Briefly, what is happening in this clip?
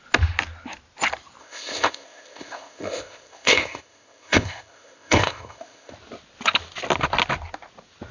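Axe chopping and splitting a dead log.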